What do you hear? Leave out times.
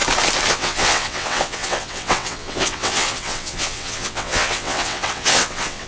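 Plastic bubble wrap being crinkled and pulled away from Blu-ray cases: an irregular run of small crackles.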